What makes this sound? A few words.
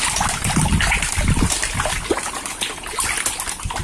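water splashing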